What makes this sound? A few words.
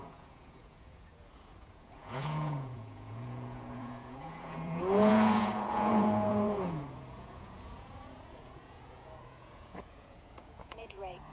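model airplane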